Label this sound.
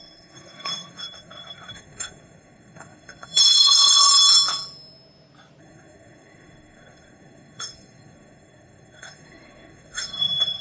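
bell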